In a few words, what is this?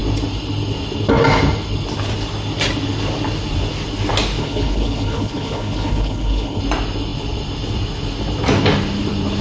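gas igniter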